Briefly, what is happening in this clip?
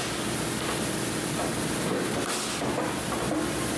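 Blind rivets being pulled along an aluminium flaperon skin with a rivet gun.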